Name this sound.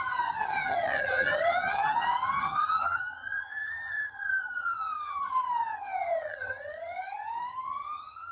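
siren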